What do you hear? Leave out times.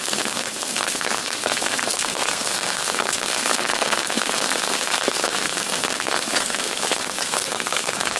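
Steady rain falling, with many sharp, close drop impacts ticking through it.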